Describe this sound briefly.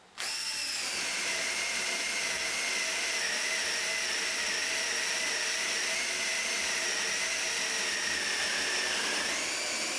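Makita DF030DW 10.8-volt cordless drill/driver on its 1300 RPM high-speed setting, boring a 5/8-inch paddle bit through a 2x6 board.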